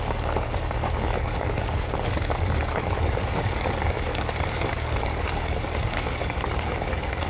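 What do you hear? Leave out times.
Low, steady hum of a slow-moving vehicle's engine over a dense crackle of crunching gravel.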